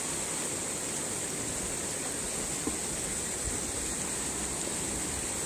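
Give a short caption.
A river rushing steadily, loud enough that the speaker has to raise his voice over it.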